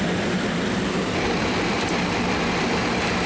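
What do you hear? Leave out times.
Gas furnace running with a steady low hum from its blower and motors.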